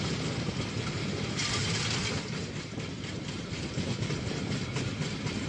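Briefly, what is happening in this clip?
Railway inspection trolley running along the track: a steady rumble and rattle of its wheels on the rails.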